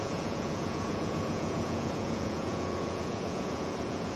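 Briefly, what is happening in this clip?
Loud, steady din of a ship's engine room, with machinery running continuously and several steady hums under a dense rushing noise.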